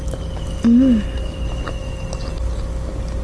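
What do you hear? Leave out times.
Close-miked chewing of soft marshmallows: quiet sticky mouth sounds and scattered lip clicks.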